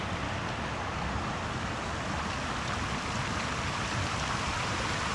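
Steady rushing of flowing water from a stream.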